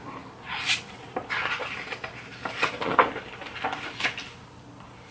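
Hardcover picture book being handled and a page turned: a few faint paper rustles and soft taps.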